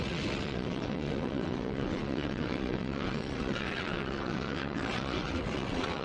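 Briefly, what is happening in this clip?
Norfolk Southern freight train's cars rolling steadily past at close range. There is a continuous rumble with the rhythmic clickety-clack of steel wheels over the rail joints.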